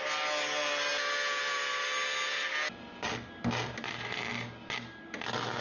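A small power tool runs steadily under load for about three seconds. Then comes welding: several short bursts of arc crackle, each with a low buzz from the welder, as a pipe bushing is welded onto a steel bracket.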